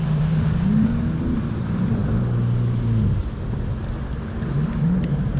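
Sea-Doo GTI 155 personal watercraft's three-cylinder four-stroke engine running under way, its pitch rising and falling several times with the throttle, over a steady rush of water and wind.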